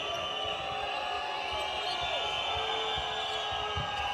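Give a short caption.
A basketball being dribbled on a hardwood court, a run of short low thuds, over the steady noise of a crowd in an indoor arena.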